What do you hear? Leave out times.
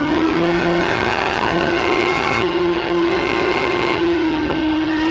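Superbike engine at racing speed, heard from an onboard camera on the bike: the engine note climbs and falls several times with the throttle through the corners, over a constant rush of wind and road noise.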